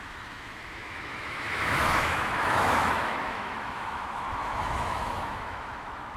Road Václavice, Provodov-Šonov, Czechia - silnice první třídy Václavice
Chůze lesem směrem k silnici a na křižovatku s pomníkem padlým vojákům 1866